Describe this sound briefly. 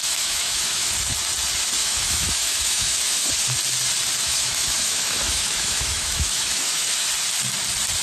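Ground breakfast sausage and sausage links frying on a hot, oiled 28-inch Blackstone flat-top griddle, a steady sizzle.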